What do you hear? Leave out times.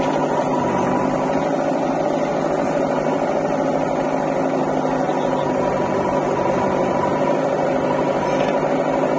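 Heavy diesel engine idling steadily: an even drone that holds one pitch, with no revving.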